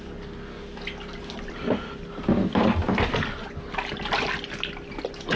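Water splashing and dripping in an ice-fishing hole as a hooked walleye is brought up through the ice, in irregular bursts over a steady hum.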